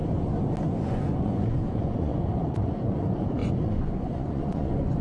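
Steady road and engine noise inside a moving car's cabin, a constant low hum with no change in level.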